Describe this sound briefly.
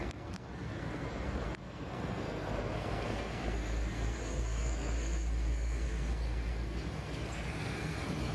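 Heavy diesel trucks and motorbikes passing on a road, a continuous traffic sound of engines and tyres with a deep low rumble.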